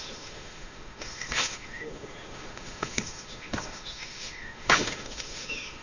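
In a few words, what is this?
axe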